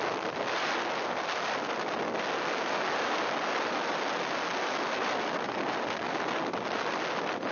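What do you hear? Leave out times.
Wind rushing over the microphone from a car moving at road speed, with the camera at an open window.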